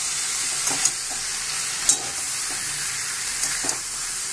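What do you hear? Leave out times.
Soya chunks, onion and capsicum sizzling in sauce in a wok while a metal spatula stirs and scrapes.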